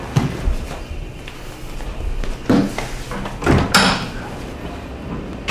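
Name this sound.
door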